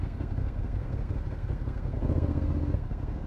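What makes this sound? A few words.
motorcycle engine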